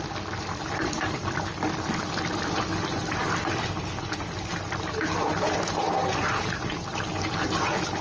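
Chicken curry gravy boiling hard in a pan on high flame: a steady bubbling with scattered small pops.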